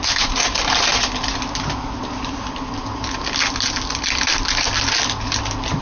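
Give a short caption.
Trading-card pack wrappers being torn open and crinkled, with cards handled, in short scattered bursts and clicks.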